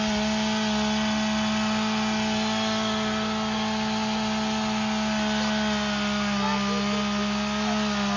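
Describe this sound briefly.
Gas-powered two-stroke chainsaw held at full throttle with a steady, even pitch while cutting into a tree.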